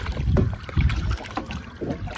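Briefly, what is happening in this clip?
Scattered light knocks and rattles as a freon-canister jug line is hauled in by hand over the side of a small boat, over a low rumble of wind on the microphone.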